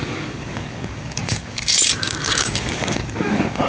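Half-dollar coins clinking against each other as they are handled and stacked in the hand: a sharp click about one and a half seconds in, a quick cluster of clinks just after, and another a moment later.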